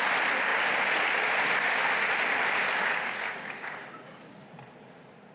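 A large seated audience applauding, the clapping dying away about three to four seconds in to a quiet hall.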